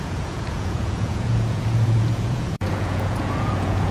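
Outdoor street background with a steady low hum of road traffic, cut off very briefly about three quarters of the way through.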